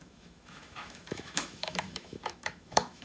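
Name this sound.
power adapter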